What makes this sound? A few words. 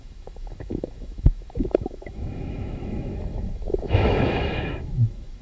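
breathing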